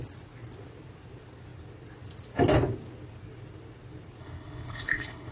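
Soup being ladled into a ceramic bowl: soft pouring and dripping of liquid, with one short louder splash of a ladleful landing about two and a half seconds in.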